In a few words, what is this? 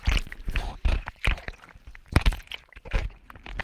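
water splashing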